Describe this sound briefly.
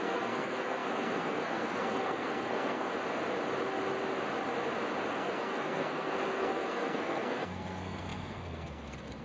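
Loud, steady drone and hum of the hydroelectric generating units in an underground power-station machine hall.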